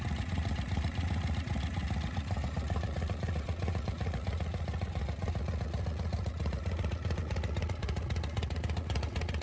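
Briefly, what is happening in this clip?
Harley-Davidson Shovelhead air-cooled V-twin idling steadily through slash-cut chrome exhaust pipes.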